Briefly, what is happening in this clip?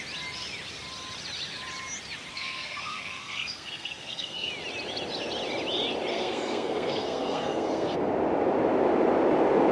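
A chorus of several songbirds, quick chirps and whistles overlapping.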